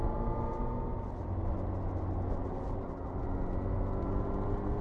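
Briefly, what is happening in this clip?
Inline-four motorcycle engine under way, heard on board over steady wind rumble. The engine note climbs several times as the bike accelerates.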